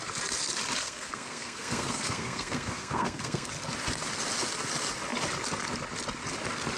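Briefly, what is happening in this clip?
Mountain bike riding down a rough trail: tyres rolling over dirt, roots and rocks, with a steady stream of knocks and rattles from the bike.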